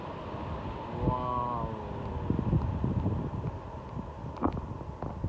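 Airbus A380 jet airliner's engine noise after touchdown, a broad rumble and hiss that slowly fades as the aircraft rolls away down the runway, with wind on the microphone.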